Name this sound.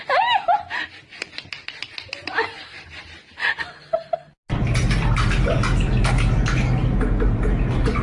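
tap water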